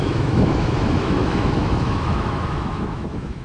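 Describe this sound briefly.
Road traffic noise from motor scooters riding alongside and passing a moving bicycle, with wind rumble on the microphone.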